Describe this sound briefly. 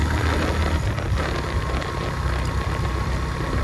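Suzuki GS150 motorcycle's single-cylinder four-stroke engine running while ridden, its note shifting a few times with the throttle, over a steady rush of wind and road noise.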